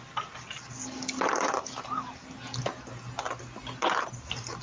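A few light knocks and clicks of objects being handled, the two loudest about one and a half seconds in and near the four-second mark, over a faint steady hum.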